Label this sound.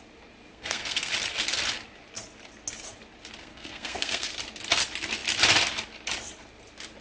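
plastic bag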